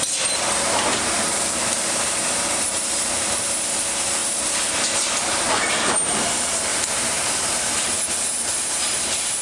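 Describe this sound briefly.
Industrial CNC laser cutter cutting sheet steel: a steady hiss from the cutting head and machine. A faint high-pitched whine comes and goes above it.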